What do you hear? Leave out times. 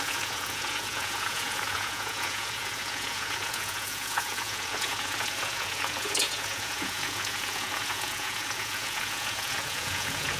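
Hot oil sizzling steadily in a copper deep-frying pot as pieces of food fry.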